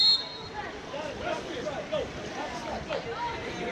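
A referee's whistle blows one short, high blast right at the start, over spectators chattering and calling out around the pool.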